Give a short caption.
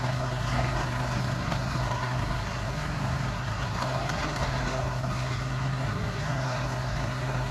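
Swaraj Code compact tractor's diesel engine running steadily under load while its rear rotary tiller churns through soil.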